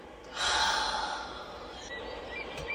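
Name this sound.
sigh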